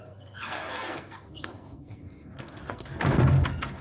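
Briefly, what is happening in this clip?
A rustle.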